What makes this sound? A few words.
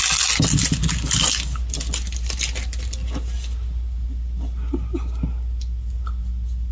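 plastic wrapper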